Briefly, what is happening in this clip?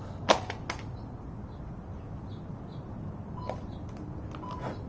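Jump rope handles set down on a mat over asphalt.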